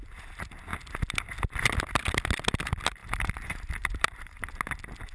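Rhodesian ridgeback running through snow with a camera strapped to its back: rapid, irregular crunching and knocking from its strides, over a low rumble of wind and jostling on the microphone.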